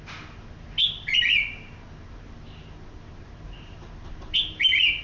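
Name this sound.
bulbul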